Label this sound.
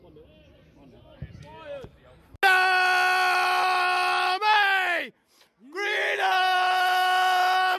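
human voice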